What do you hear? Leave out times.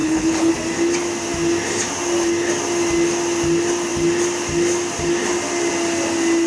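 Stainless-steel wet-and-dry drum vacuum cleaner switched on.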